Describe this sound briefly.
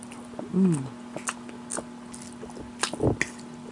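Close-up mouth sounds of a person chewing ramen noodles: wet smacks and clicks scattered through.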